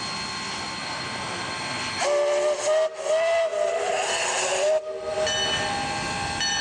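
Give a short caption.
1913 0-4-0 saddle-tank steam locomotive hissing steam.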